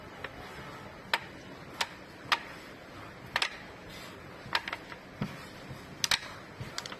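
Pucks on a wooden string hockey board clacking sharply and irregularly, roughly two a second, as they are shot with the elastic band and strike the wooden rails and each other.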